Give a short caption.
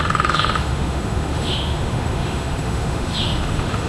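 Outdoor birdsong.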